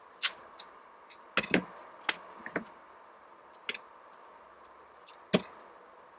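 Scattered light taps and clicks from hands handling a tape-covered cardboard form, a packing-tape roll and a box knife on a wooden board. There are about eight short, irregular knocks, the loudest a little over halfway through.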